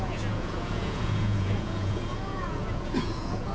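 Commuter train running along the track: a steady low rumble and hum, with a brief clack about three seconds in. Indistinct voices are heard over it.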